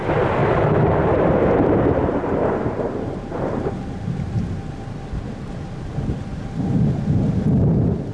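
Thunderstorm noise: a steady rush of rain and wind with a low rumble, louder over the first three seconds and again near the end.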